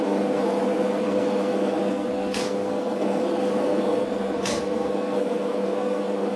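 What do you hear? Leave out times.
Rapid computer-keyboard typing clicks.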